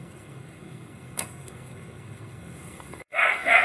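Two short dog barks in quick succession near the end, over a quiet background with a single faint click earlier on.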